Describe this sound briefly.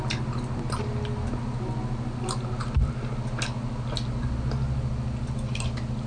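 A person chewing a wine gum, with scattered faint clicks. Two short sharp knocks.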